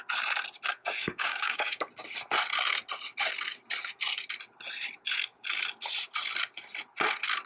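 Scissors snipping through brown construction paper, cutting around a drawn circle in a quick run of short strokes, with the paper rustling. A few sharper clicks stand out, the loudest near the end.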